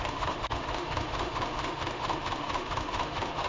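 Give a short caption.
Domestic sewing machine with a walking foot running steadily, machine-quilting straight lines through fabric and foam interfacing with a fast, even stitching rhythm.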